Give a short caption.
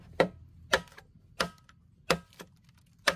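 Hammer driving nails into wood.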